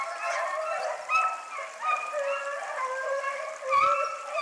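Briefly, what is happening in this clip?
A pack of rabbit hounds baying together, many voices in overlapping drawn-out notes.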